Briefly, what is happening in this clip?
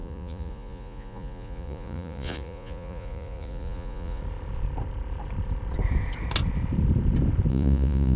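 Scattered mechanical clicks and light knocks of fishing tackle being handled in a jon boat, over a steady hum.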